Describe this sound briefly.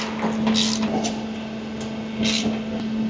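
Irregular metal clinks and knocks of hand tools and a drain tank being handled while setting up to drain the oil filter housing of a Pratt & Whitney PW1100G engine, over a steady low hum.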